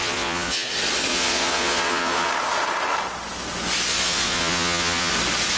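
Water spraying from a fire hose nozzle: a steady hiss, with one sharp click about half a second in, a brief dip in the middle, and fading out at the end.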